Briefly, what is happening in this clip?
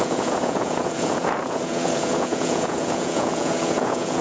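Motor of a long river canoe under way at steady speed: a constant engine hum with water rushing past the hull and wind buffeting the microphone.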